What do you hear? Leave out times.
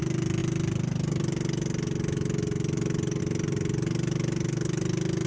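Pump boat's engine running steadily under way, its pitch shifting slightly a few times.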